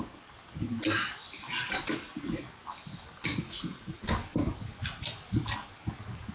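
Sharp plastic clicks and clacks of a brick-built Lego lever-action toy gun being handled and worked: about ten separate clicks, several in quick pairs, starting about half a second in and stopping near the end.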